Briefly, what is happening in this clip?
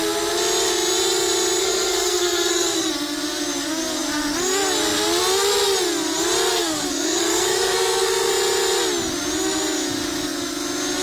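FPV quadcopter's electric motors and propellers whining, several close pitches rising and falling together as the throttle changes.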